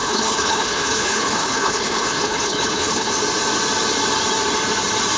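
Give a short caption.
Steam locomotive moving slowly with a train of goods wagons, giving a steady hiss of escaping steam with no distinct exhaust beats.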